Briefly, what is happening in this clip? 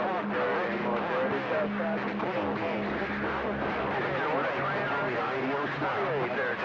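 A distant station's voice coming in over a CB radio receiver, speech through the set's speaker as a strong incoming signal.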